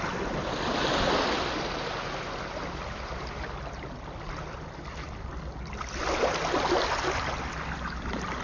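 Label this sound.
water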